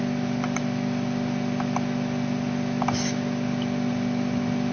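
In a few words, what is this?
computer mouse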